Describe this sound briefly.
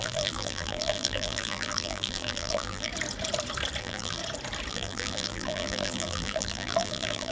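Aquarium water trickling and splashing steadily, with a dense patter of tiny splashes.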